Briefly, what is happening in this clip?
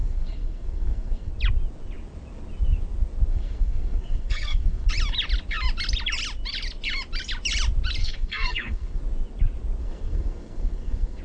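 Wild birds calling.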